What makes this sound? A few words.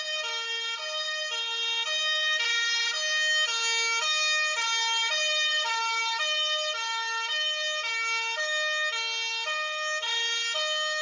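siren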